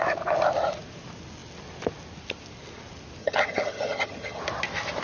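Spatula scraping mashed potatoes out of a cook pot onto a plate, with clicks and taps of utensil on pot. There is a burst of scraping at the start and another about three and a half seconds in, with a couple of single taps between.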